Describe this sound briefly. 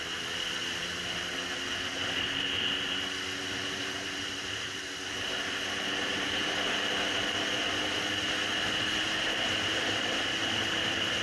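Suzuki GSR750's inline-four engine running on the move, its note climbing slowly and steadily, under a constant rush of wind noise.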